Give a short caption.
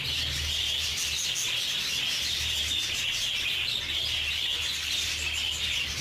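A flock of budgerigars chattering and warbling without a break, a dense, scratchy twittering, with a low steady hum underneath.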